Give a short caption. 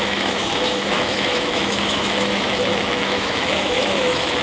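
Steady rushing noise of riding a bicycle, with wind on the chest-mounted microphone and tyre noise, under a faint steady hum.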